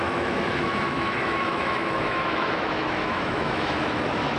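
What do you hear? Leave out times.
Jet airliner engines at close range, a loud continuous rush with a faint whine that slowly falls in pitch as the aircraft passes.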